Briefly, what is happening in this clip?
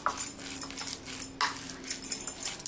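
A steel spoon stirring a thick, coarse moong dal pakoda batter in a ceramic bowl: irregular clinks and scrapes of the spoon against the bowl.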